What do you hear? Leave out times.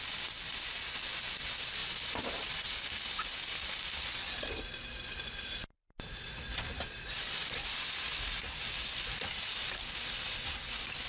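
Bean sprouts sizzling steadily as they are stir-fried in a hot steel wok, with the metal wok spatula scraping and clinking against the pan now and then.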